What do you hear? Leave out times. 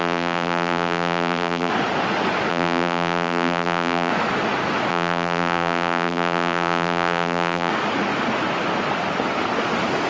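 Rocky stream rushing over small cascades: a steady, even rush of water.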